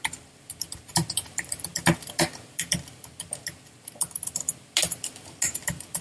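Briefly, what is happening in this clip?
Typing on a computer keyboard.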